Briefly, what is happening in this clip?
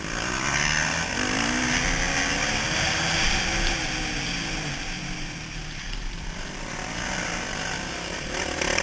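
Onboard sound of a motocross bike's engine revving up and falling back as it is ridden over a dirt track, with rough wind and chassis clatter on the camera mount.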